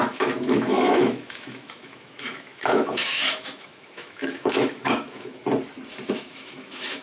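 An old steel bar clamp being fitted and tightened on a pine board with a scrap block under its jaw: scattered knocks of wood and metal, with a scraping rub about two and a half seconds in.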